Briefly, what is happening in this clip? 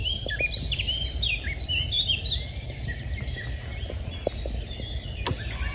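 Several songbirds singing in wet bog woodland.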